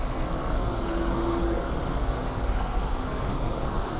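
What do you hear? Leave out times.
Steady low rumble of a car's engine idling and surrounding traffic, heard through a dashcam inside a car stopped in traffic, with a constant low hum.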